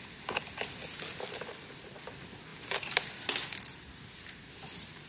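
Stiff plastic basket-weaving wire strips rustling and clicking in scattered short crinkles as they are threaded between the handle wires and pulled tight.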